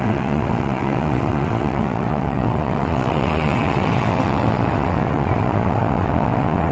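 Steady road and engine noise of a moving vehicle, heard from inside its cabin, with a brief rise in hiss about halfway through.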